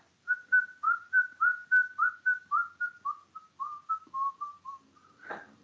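A person whistling a quick run of short notes, about four a second, each a little lower than the one before, one note to each stroke of a zigzag being drawn.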